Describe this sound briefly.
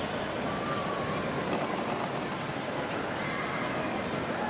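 Crowd noise and indistinct voices in a large indoor arena: a steady, echoing wash of sound.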